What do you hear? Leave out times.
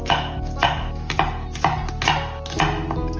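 Kitchen knife chopping raw potato into chunks on a bamboo cutting board.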